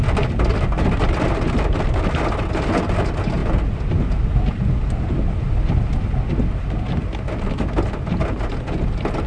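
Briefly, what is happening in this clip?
Rain falling on a car's roof and windscreen, heard from inside the cabin, over the low rumble of the car rolling along a rough paved road.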